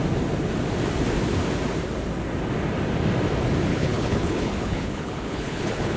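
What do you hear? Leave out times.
Ocean surf: waves breaking and washing up a sandy shore in a continuous rush that swells and eases as the breakers come in.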